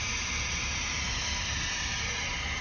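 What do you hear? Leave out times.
Large gas pipe burner blowing its flame under a cooking pot, a steady hiss over a low rumble.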